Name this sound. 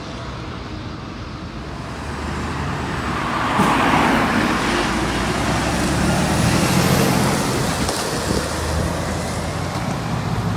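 garbage truck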